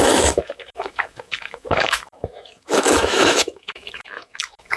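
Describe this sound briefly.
Eating sounds of spicy soft-tofu soup with chewy jjolmyeon noodles.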